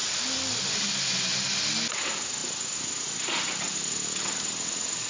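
Crickets chirping in a steady high-pitched drone from the meadow, with a couple of faint clicks.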